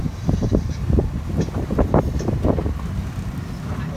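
Low steady rumble of a safari vehicle, with wind buffeting the microphone and many short knocks and rattles scattered throughout.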